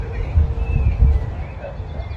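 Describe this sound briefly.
Outdoor garden ambience: small birds chirping and singing in the background, with low rumbles and a few thumps of wind or handling on the microphone.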